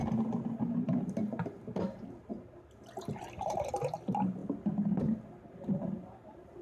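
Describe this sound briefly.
Water poured from a plastic bottle into a drinking glass, splashing and gurgling, with a few sharp knocks.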